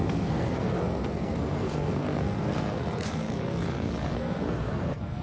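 Motorcycle engines running amid a loud, dense street din with voices, cutting off sharply about four and a half seconds in.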